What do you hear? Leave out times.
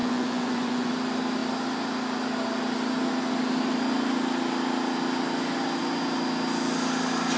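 New York City Subway R46 train standing at the platform with a steady electric hum.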